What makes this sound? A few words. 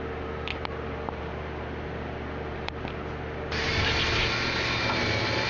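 drill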